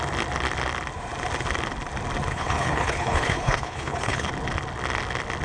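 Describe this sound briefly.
Steady rush of wind on the microphone of a camera mounted on a racing bicycle at speed, mixed with tyre and drivetrain noise.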